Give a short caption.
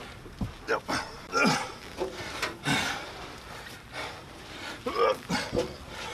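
A soldier's grunts and hard breaths, coming in short bursts.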